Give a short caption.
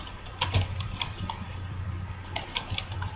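Irregular clicking of typing on a computer keyboard, a dozen or so keystrokes at uneven spacing, over a steady low hum.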